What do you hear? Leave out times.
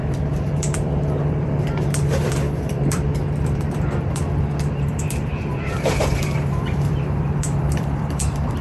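Australian king parrots moving about: scattered sharp clicks and taps with wing flutters, over a steady low hum.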